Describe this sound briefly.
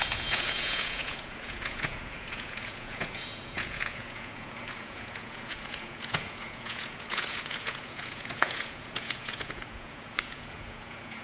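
Plastic courier mailer and packaging rustling and crinkling as it is opened and handled, with sharp crackles.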